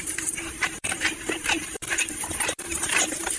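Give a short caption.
Close-miked wet eating sounds: fingers squelching rice and chicken curry together on a plate, with chewing and lip-smacking, a quick irregular run of small clicks and crackles over a faint steady hum.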